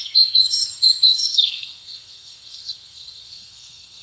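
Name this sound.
bird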